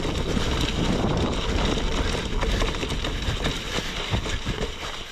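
Gravel bike rolling fast down a loose dirt and rock track: tyres crunching over stones and the bike rattling, with many small clicks and knocks through a steady rush of wind on the microphone.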